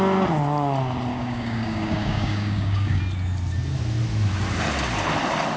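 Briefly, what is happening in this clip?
Volvo rally cars driven hard on a gravel stage, engines revving up and down through the gears.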